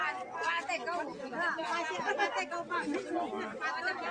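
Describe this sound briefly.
Many voices talking at once: the steady chatter of a dense crowd of shoppers and vendors, with no one voice standing out for long.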